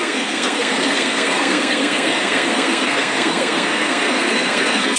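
Corn chip production line machinery running: a steady, dense mechanical noise from the roller cutter and mesh conveyor.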